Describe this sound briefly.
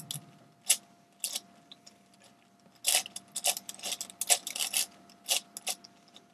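Plastic clicking and clattering of a V-Cube 7 (7x7x7 puzzle cube) as its layers are turned quickly in a speedsolve, coming in bursts of rapid turns with short pauses between.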